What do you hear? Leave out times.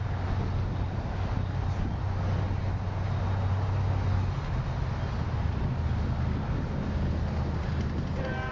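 Steady freeway traffic with cars and trucks passing, mixed with a passing stack-container freight train, over a low engine drone.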